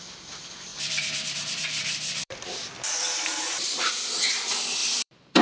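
A cloth rubbing and scrubbing on the bandsaw's steel frame in quick strokes, across a few short cuts, with a stretch of hiss. Near the end the bandsaw's belt-driven electric motor switches on and runs with a steady hum.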